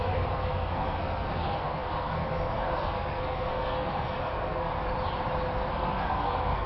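Outdoor ambience: small birds chirping faintly now and then over a steady hum and low rumble.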